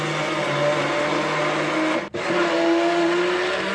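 Hand-held stick blender whirring as it purées chopped tomatoes, coriander and green chillies in a plastic jug. The motor cuts out for a moment about two seconds in and then starts again.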